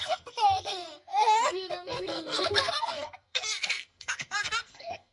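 A toddler laughing in a run of quick bursts, trailing off near the end.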